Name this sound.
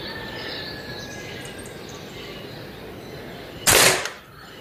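air rifle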